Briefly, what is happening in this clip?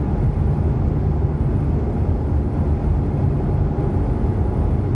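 Steady low rumble of road and engine noise heard from inside a car's cabin while it cruises along a dual carriageway.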